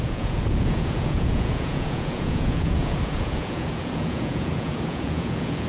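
A large group of electric fans (box, pedestal, table and floor fans) running together, a steady rush of moving air, with gusty low rumbling from air buffeting the microphone, strongest in the first couple of seconds.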